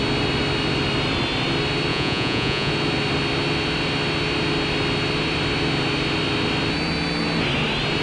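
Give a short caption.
A small drone's electric motors and propellers whir loudly, heard through its own onboard camera.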